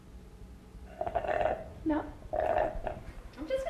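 Two short, rough, voice-like sounds about a second apart, coming after a quiet first second, with a brief vocal sound near the end.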